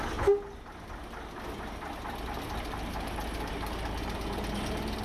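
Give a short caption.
Narrow-gauge diesel locomotive's engine idling steadily.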